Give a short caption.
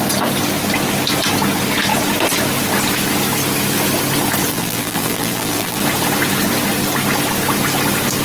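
Hot duck fat dripping and trickling back into a large aluminium stockpot as confit duck carcasses are lifted out of it, with a few sharp clicks along the way.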